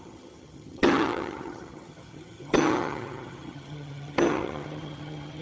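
Felling wedge being driven into the back cut of a standing tree with heavy hammer blows: three strikes about a second and a half apart, each echoing. Each blow drives the wedge deeper to tip the tree toward its fall.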